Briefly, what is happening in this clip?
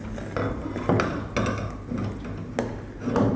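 Metal spoon stirring chutney in a steel saucepan, clinking and scraping against the pan a few times.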